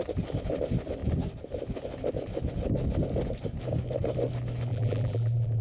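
Footsteps scuffing along a dirt trail strewn with dry leaves and twigs, with rustling, at an uneven pace. From about three and a half seconds in, a steady low hum joins them.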